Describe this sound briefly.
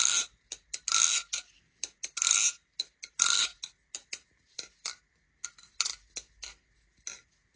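A carbon fiber Replicant balisong (butterfly knife) being flipped: its handles clack open and shut around the freshly lubed pivots.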